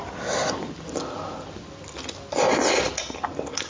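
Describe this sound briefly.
Eating sounds: biting into and chewing a piece of soft pork asado coated in thick sauce, held in the fingers. There are several noisy bursts.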